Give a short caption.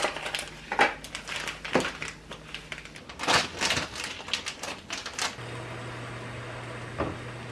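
Kitchen handling sounds from a plastic salad spinner, bowl and ceramic plate: scattered knocks and clicks.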